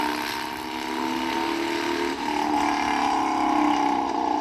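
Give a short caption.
Motorcycle engine revving at high revs.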